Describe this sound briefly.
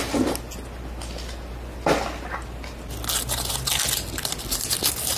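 Foil wrapper of a chocolate egg crinkling and tearing in bursts as it is peeled off by hand.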